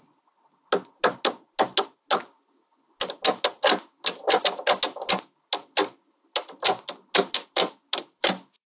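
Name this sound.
magnetic balls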